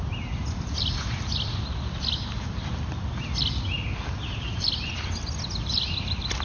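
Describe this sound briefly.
Small birds chirping in many short, high calls throughout, over a low, steady background hum.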